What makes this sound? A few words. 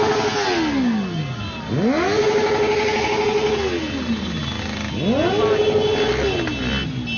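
motorcycle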